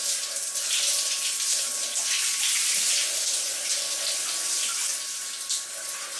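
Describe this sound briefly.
Shower water spraying onto a person and the tiled floor of a motorized body-washing column, the hiss rising and dipping as he moves under it, with a thin steady whine from the spinning brush head running underneath.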